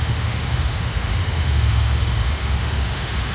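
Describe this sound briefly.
Steady high-pitched insect chorus over a low rumble.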